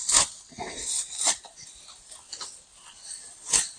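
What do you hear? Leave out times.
Dry rice stalks being cut by hand with a sickle.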